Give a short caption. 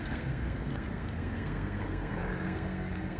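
Street traffic: a steady rumble of road vehicles.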